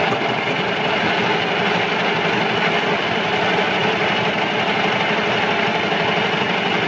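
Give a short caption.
Large circular log saw running steadily, driven by a flat belt from a steam traction engine.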